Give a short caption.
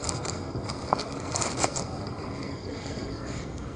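Plastic bag rustling and crinkling in short bursts as pieces of sugarcane jaggery are taken out of it.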